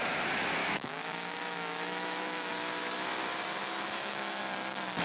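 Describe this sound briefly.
Two-wheel-drive pulling truck engines at full throttle dragging a weight-transfer sled, loud, with the engine pitch wavering up and down as the revs rise and fall under load.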